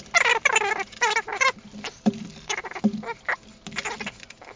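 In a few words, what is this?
screw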